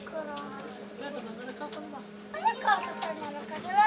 Sectorul Buiucani, Chisinau, Moldova - Trolleybus ride
Taking a trolleybus from Strada Alba Iulia to Bulevardul Ștefan cel Mare in the center of Chișinău.
Chişinău, Moldova, 19 July 2015, ~21:00